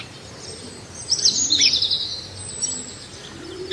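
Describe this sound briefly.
Outdoor birdsong: a pigeon cooing in short, low, repeated phrases, with higher chirps and brief trills from small songbirds.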